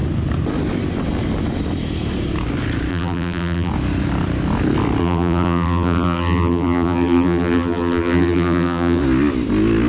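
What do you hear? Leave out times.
Trail motorcycle engine running while riding.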